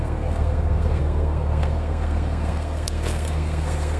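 Chevrolet Camaro SS's V8 idling, a steady low hum, with a few footsteps on pavement.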